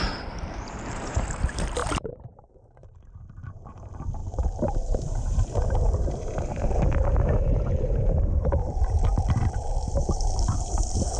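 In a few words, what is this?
underwater water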